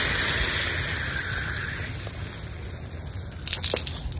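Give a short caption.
Garden hose spray nozzle spraying water onto a leafy hedge.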